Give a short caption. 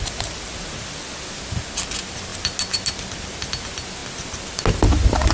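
Scattered light clicks, taps and scrapes of a plastic spoon against plastic pet bowls as wet cat food is stirred and portioned out.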